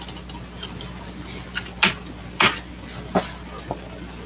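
A few sharp computer mouse clicks in a quiet room: two clear ones about two seconds in, half a second apart, then a couple of fainter ones.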